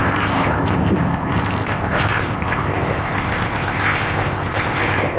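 Small waves lapping at a lake shoreline: a steady wash of water with scattered small splashes, a few sharper ones near the end.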